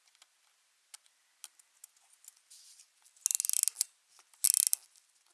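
A Hamilton Railway Special pocket watch's winding ratchet clicking as the crown is turned. A few faint clicks come first, then three short bursts of rapid ratchet clicks about a second apart, one for each winding stroke.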